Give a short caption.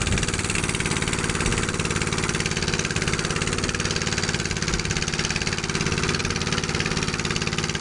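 Engine of a small wooden fishing boat running steadily under way, with water rushing and splashing along the hull and wind noise.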